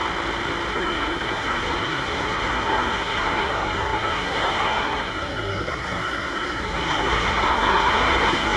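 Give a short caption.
Jawa 20 Pionýr moped's small single-cylinder two-stroke engine running steadily under way.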